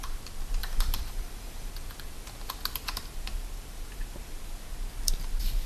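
Keys tapped on a computer keyboard in short irregular runs for about three and a half seconds, then a lone click near the end, over a faint low hum.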